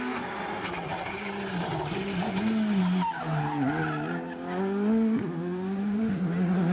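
Rally car engine at racing revs on a stage pass-by: the pitch climbs, drops and climbs again through gear changes as the car approaches, goes past close by about three seconds in, and pulls away, with tyre noise on the bend.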